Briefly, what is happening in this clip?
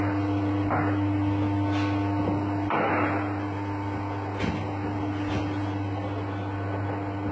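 Steady electrical hum in a kitchen, with a handful of sharp knocks and clinks of crockery and metal being handled.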